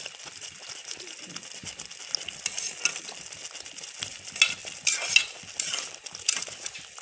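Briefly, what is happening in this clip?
Slotted spatula stirring and scraping thick semolina-and-egg halwa around a steel pot, in repeated irregular strokes, over a steady sizzle of the halwa cooking in ghee.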